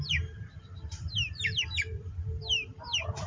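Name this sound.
rooster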